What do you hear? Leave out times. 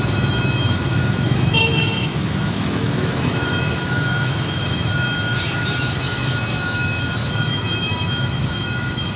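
Level-crossing warning alarm sounding steadily over a low rumble of traffic and the approaching train.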